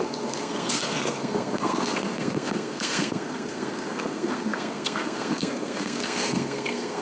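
A person biting into and chewing a slice of ripe yellow melon, faint, with scattered small clicks.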